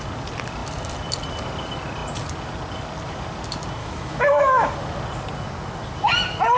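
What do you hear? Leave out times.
Beagle baying on a rabbit's scent trail.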